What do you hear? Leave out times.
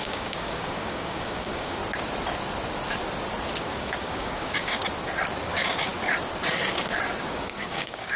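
Ferro rod struck with the spine of a Mora knife.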